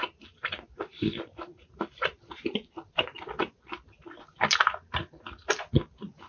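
A person chewing and biting a tough, dry piece of chicken in sauce: faint, irregular mouth clicks and smacks, slow and drawn-out because the meat is so tough, with a few sharper bites about four and a half and five and a half seconds in.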